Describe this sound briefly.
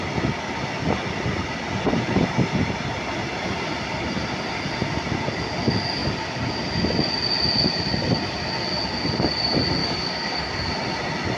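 Freight train of high-sided wagons rolling past close by, the wheels clattering and knocking irregularly over the track.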